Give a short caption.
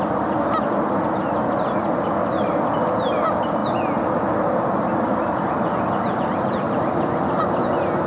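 A large flock of Canada geese honking together in a continuous din.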